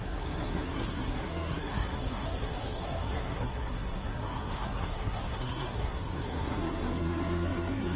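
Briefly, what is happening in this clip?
Honda Super Cub C125's single-cylinder engine and exhaust running while the bike is ridden.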